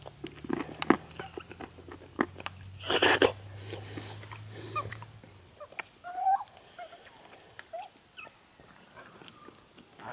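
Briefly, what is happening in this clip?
Australian magpies foraging on bare ground: scattered small ticks and crunches from pecking, with a few short soft calls.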